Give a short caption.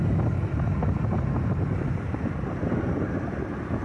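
Steady road and engine noise of a moving vehicle carrying the microphone along a paved street, with wind rumbling on the microphone.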